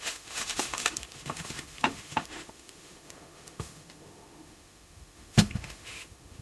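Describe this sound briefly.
Cardboard boxes being handled: scattered rustles, scrapes and light knocks.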